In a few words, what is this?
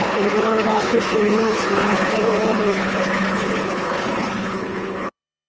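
air compressor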